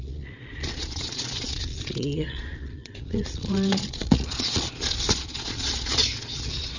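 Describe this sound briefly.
Clear plastic shrink-wrap crinkling and rustling as wrapped canvas wall-art boards are handled, slid and flipped through on a store shelf.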